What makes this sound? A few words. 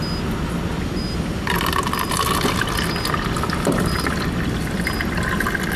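water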